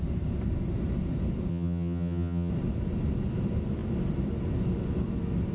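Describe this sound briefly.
Steady low rumble inside the passenger cabin of a Bombardier CRJ-200 regional jet as it lands and rolls out: noise from its rear-mounted GE CF34 turbofans, the airflow and the runway, with no distinct touchdown thump.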